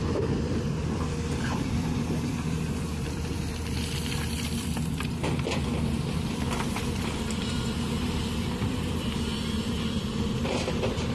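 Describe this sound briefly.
Hyundai 220LC-7 crawler excavator's diesel engine running steadily while its bucket digs into a pile of river gravel and stones.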